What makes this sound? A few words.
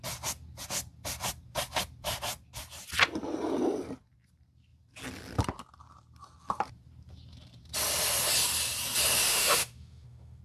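shoe brush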